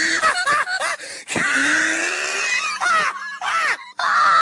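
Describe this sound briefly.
A person's voice wailing and crying out in short, choppy bursts that slide up and down in pitch, with no clear words.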